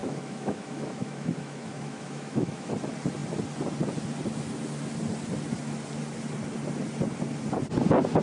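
Motorboat running at speed towing a tube, its engine hum under the churn of the wake and wind buffeting the microphone. The wind and water noise get louder and rougher near the end.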